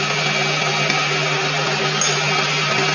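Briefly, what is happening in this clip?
Electric stand mixer running steadily, its flat beater turning through muffin batter in a stainless steel bowl, with a few faint clicks.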